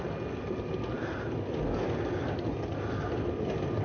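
LEGO Powered Up train running along plastic track: a faint, steady rattle of its motor and wheels.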